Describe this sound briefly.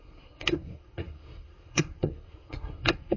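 Irregular sharp plastic clicks and taps from a screwdriver and hands working the spring-loaded shifter linkage cable ends on a Toyota Corolla's plastic shifter assembly, as the ends are twisted counterclockwise to release them.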